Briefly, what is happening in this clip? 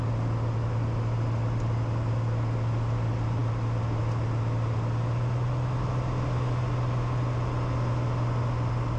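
Single-engine propeller plane's engine and propeller droning steadily inside the cabin on approach to land: a loud, low hum over a rush of wind noise.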